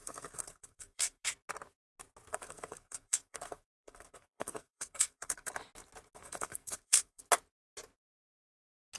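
Light, irregular clicks and scrapes of a precision screwdriver working the screws out of a black plastic enclosure lid, with the plastic case being handled; the clicking stops about 8 seconds in.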